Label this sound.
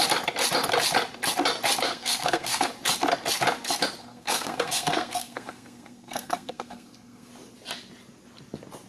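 ratchet wrench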